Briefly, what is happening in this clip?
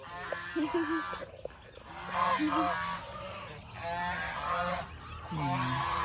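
Domestic farmyard ducks calling, with loud quacks and honks in repeated bouts.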